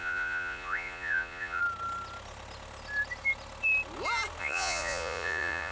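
Steady low engine drone of a tractor, with short high whistled chirps scattered over it and a loud falling, sliding tone about four seconds in.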